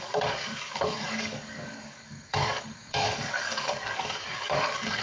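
A spoon stirring a thick, cooking cheese mass in a stainless steel pot, scraping and knocking against the pot several times, the two loudest knocks near the middle.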